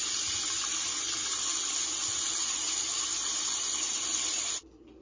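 Kitchen sink tap running hot water in a steady stream onto raw steak in a bowl, filling the bowl; the water is shut off abruptly near the end.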